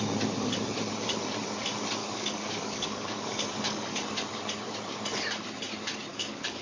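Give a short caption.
Motor-driven grain mill running while grinding maize into flour.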